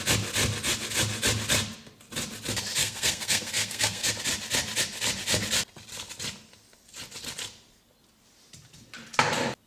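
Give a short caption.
Apple being grated by hand on a grater.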